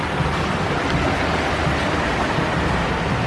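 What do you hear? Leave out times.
Steady riverside ambience beside the flooded Seine: a continuous low rumble with rushing noise over it and no distinct events.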